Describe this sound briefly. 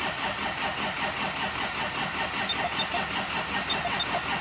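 Triumph TR4's starter motor cranking the cold four-cylinder engine over and over without it firing, in a steady, evenly pulsing chug. The engine has sat for months and is being cranked without choke to build oil pressure.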